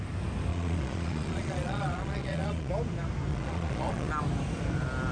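Steady low rumble of street traffic, with faint voices talking in the background around the middle.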